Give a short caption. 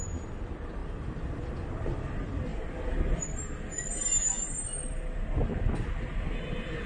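City bus engine running close by.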